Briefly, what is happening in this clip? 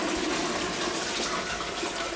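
Beef-trotter broth poured from a stainless steel tray into a large stainless steel stockpot.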